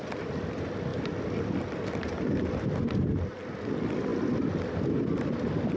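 Wind buffeting the microphone of a moving bicycle: a gusty low rumble that swells and dips, with occasional faint ticks.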